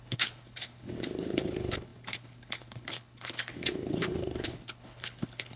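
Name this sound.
dog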